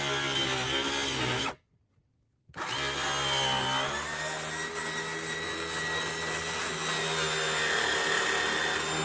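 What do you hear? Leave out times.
DeWalt cordless circular saw cutting through a blue plastic barrel, its motor hum shifting in pitch as the blade loads and eases in the plastic.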